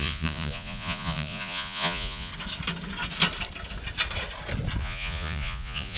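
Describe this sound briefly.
Wind rumbling on a handheld microphone, with a run of irregular crunching footsteps on dry dirt and straw.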